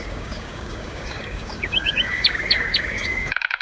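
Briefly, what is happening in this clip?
A run of edited animal calls.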